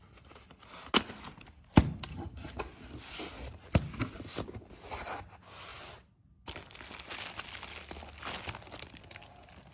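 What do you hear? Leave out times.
Unpacking noises: a cardboard box and its packing handled.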